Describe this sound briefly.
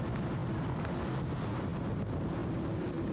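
Wind noise on the microphone of a moving motorcycle, over the steady running of its engine.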